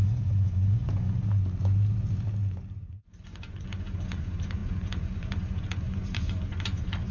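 Pickup truck engine running as the truck reverses. After a cut about three seconds in, it idles steadily under a run of light metal clicks and knocks from the boat trailer's tongue jack and hitch being worked.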